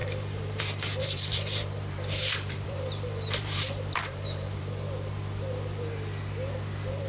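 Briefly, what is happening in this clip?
Hand-sanding a hickory tomahawk handle with fine sandpaper, stripping its varnish.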